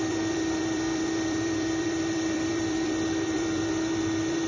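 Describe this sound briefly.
Steady hum of running machinery, with one strong low steady tone over an even background noise.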